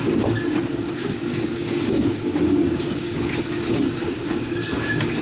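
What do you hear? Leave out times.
Pot-filling machine running on a conveyor line.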